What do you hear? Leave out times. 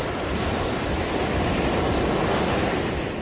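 Gentle surf.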